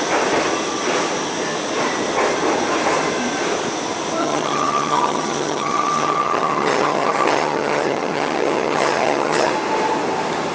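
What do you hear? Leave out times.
Passenger train coaches rolling slowly out of the station, heard at an open coach window: a steady rumble of steel wheels on the rails, with a few brief, faint wheel squeals.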